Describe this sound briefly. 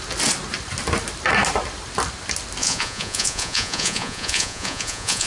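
Clear slime packed with small beads being squeezed and kneaded by hand, giving quick, irregular crackling and clicking pops.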